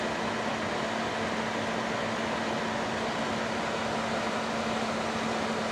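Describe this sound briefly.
Fire engine's diesel engine running steadily at the fire scene: a loud, constant mechanical drone with a steady hum.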